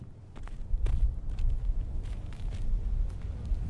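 Footsteps on dry, bare dirt ground at walking pace, a string of light irregular steps over a low rumble.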